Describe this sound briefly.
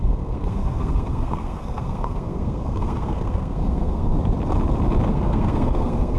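Mountain bike riding fast down a rough dirt and rock trail, heard from a helmet-mounted camera: a steady rumble of tyres and rattling bike with wind buffeting the microphone.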